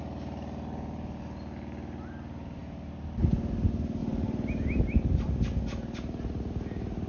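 An engine running steadily, getting louder about three and a half seconds in, with a few sharp knocks after that. Faint short chirps sound above it.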